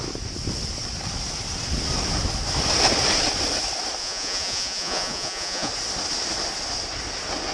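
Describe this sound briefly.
Wind buffeting an action camera's microphone during a snowboard run, with the steady hiss of the board sliding over groomed snow.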